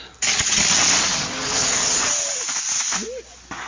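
A lithium-ion battery struck with a hammer vents violently. A sudden loud hiss of escaping gas starts about half a second in, holds for about two seconds, then fades.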